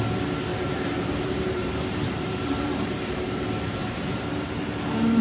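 Steady mechanical hum of farm machinery with a few faint steady tones. A cow starts a drawn-out moo near the end.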